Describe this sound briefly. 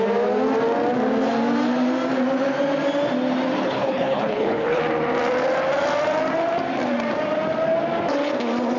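Several GT and sports-prototype race cars passing at speed, their engine notes overlapping without a break. The pitch climbs and drops back again and again as the cars accelerate up through the gears.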